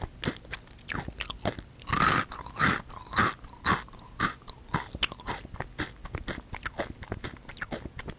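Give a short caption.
Crunchy square potato and sweet potato chips being bitten and chewed close to the mouth.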